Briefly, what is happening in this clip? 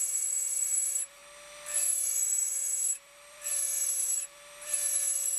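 Rotary engraving drill with a ball-shaped diamond burr grinding into a water-lubricated crystal glass vase.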